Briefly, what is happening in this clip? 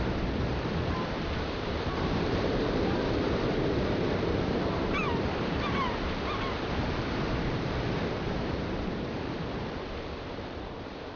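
Steady rushing noise like surf on a shore.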